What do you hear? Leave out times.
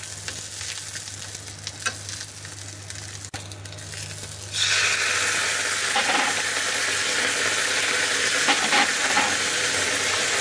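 Shishito peppers sizzling in oil in a frying pan while being turned with chopsticks, with small clicks of the chopsticks against the pan.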